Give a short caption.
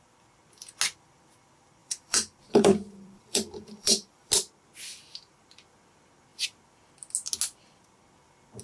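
Small plastic building bricks clicking and snapping together as pieces are pressed onto each other by hand: irregular sharp clicks.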